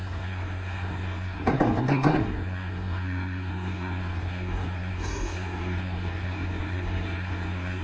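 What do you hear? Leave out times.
JCB 3CX backhoe loader's diesel engine running steadily while the backhoe arm is worked on the hydraulics.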